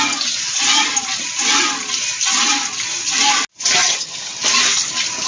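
Water buffalo being milked by hand: squirts of milk hissing into a partly filled steel bucket, about two strokes a second. The sound cuts out briefly about two-thirds of the way through.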